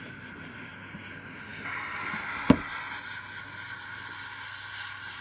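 Model 0-6-0 steam tender locomotive running along the track, a steady whirr of its motor and wheels that grows louder about one and a half seconds in as it comes close, with one sharp click a little over two seconds in.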